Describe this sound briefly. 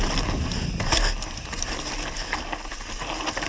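Mountain bike descending a dirt trail at speed, its tyres rolling and skidding over dirt, rocks and roots, and the bike clattering over bumps in quick, irregular knocks.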